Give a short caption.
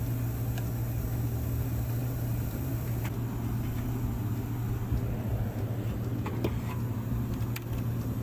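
Steady low mechanical hum of running air-conditioning machinery, with a few faint clicks scattered through it.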